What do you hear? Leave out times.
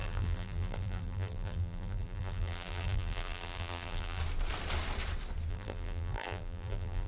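Scattered knocks and clatter from handling a frying pan and tortillas on a portable butane stove, over a steady low rumble.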